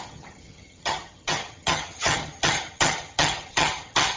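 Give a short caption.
Hammer blows: a few scattered strikes.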